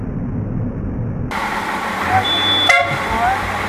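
Low, muffled traffic rumble from among waiting motorcycles. About three seconds in, one short, sharp vehicle horn toot, the loudest sound here.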